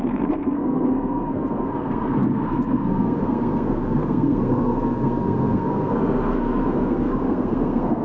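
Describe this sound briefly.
A steady, loud, low rumbling drone with a faint held tone above it.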